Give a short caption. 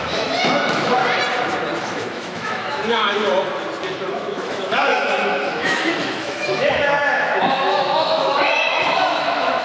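Indoor football match in an echoing sports hall: players and spectators shouting and calling, with the ball's kicks and bounces thudding on the hall floor and boards.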